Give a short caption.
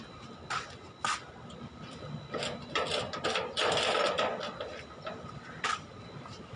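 A metal gate's sliding bolt latch and lock being worked by hand: a string of sharp clicks and clanks.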